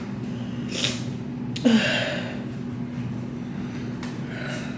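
A few short sniffs and breaths from a woman with a stuffy nose from a cold. There is a brief hissy one about a second in, a louder one around two seconds in, and a faint one near the end.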